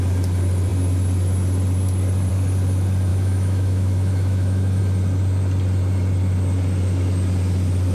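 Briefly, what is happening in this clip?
Turbocharged vehicle engine pulling steadily uphill, heard from inside the cab, with a high turbo whistle over a deep drone.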